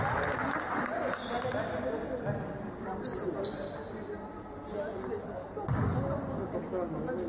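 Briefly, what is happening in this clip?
A basketball bouncing on a hardwood court in a large, echoing sports hall, with players' and spectators' voices.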